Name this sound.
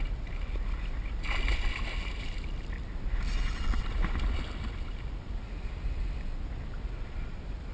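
kayak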